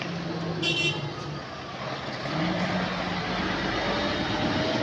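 Heavy truck diesel engines running as an aerial-platform fire truck and other traffic drive past close by, growing louder about two and a half seconds in. There is a brief high-pitched beep about a second in.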